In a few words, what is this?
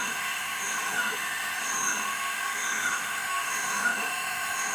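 CNC router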